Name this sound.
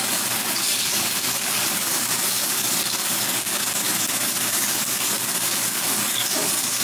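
frying fish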